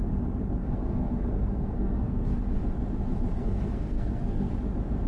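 A steady low rumble with a faint hum running under it.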